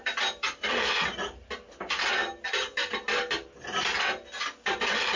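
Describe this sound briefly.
Metal poker scraping and raking ash out of a steel wood stove's ash pit into a bucket.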